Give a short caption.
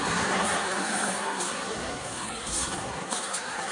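Electric passenger train passing close by at a level crossing.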